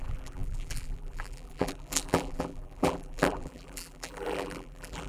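Sheet-metal tabletops and steel folding-table frames clanking and knocking as they are set up, with several sharp metal knocks in quick succession. A short scrape of metal on metal follows about four seconds in.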